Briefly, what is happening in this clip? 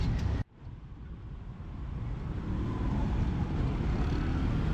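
Meat cleaver chopping roast pork and roast duck on a wooden chopping block: sharp knocks at irregular intervals over steady road-traffic rumble.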